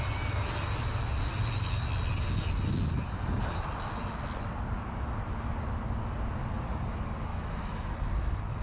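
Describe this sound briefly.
Wind buffeting the microphone over the rumble of mountain bike tyres rolling on the paved pump track's asphalt. A faint hum comes and goes now and then.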